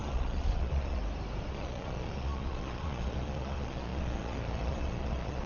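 Steady road-traffic noise with a heavy low rumble.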